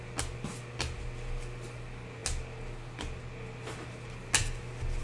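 Irregular light clicks and flicks of Panini Prizm trading cards being handled and flipped one by one, the loudest about four seconds in, over a steady low hum.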